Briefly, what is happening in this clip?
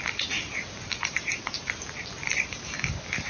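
Young puppies eating crumbly egg yolk: faint, quick, irregular smacking and licking clicks from their mouths.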